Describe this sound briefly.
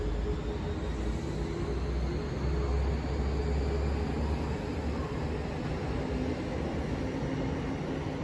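Kintetsu 26000 series Sakura Liner electric express train pulling out and gathering speed.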